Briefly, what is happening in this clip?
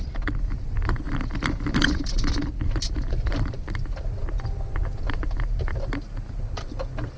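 Cabin noise of a Chevrolet Colorado ZR2 pickup driving over rutted sand dunes: a steady low rumble of engine and tyres.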